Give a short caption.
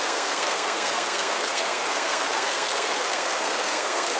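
Heavy rain falling steadily: a dense, even hiss of drops that holds at one level throughout.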